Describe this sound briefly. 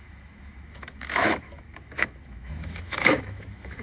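Knocks, clicks and rustling of a car's hood being unlatched and lifted beneath a fabric protective cover.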